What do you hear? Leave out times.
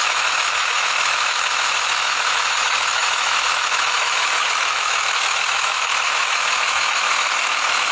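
1994 Blue Bird TC2000 school bus's diesel engine idling steadily, heard close up at the open engine compartment.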